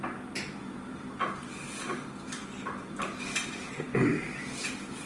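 Mouth sounds of someone tasting a spoonful of hot sauce: faint, scattered lip smacks and clicks, with a short low sound about three and a half seconds in.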